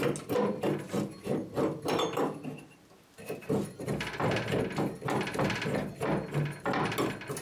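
Irregular metallic clanks, knocks and clicks as a 2 mm sheet-steel blank is clamped in a bench bending jig and bent, its clamp screws turned by hand. There is a short lull about three seconds in.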